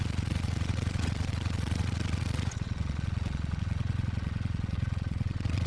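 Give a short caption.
Kawasaki W800 Street's air-cooled parallel-twin engine running on the move, the throttle opened and eased off several times.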